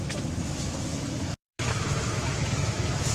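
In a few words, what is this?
rumble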